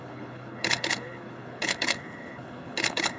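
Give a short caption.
Still-camera shutters firing in burst mode.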